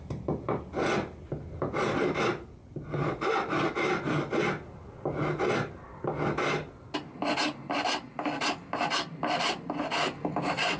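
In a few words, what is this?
file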